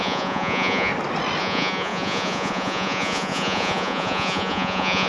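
Birds singing at dawn: short, arched chirping notes repeated every half second or so over a steady background hiss.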